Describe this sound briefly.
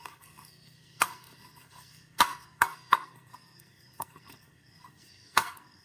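A blunt khukuri chopping through fish pieces onto a wooden board: about seven sharp chops at irregular intervals.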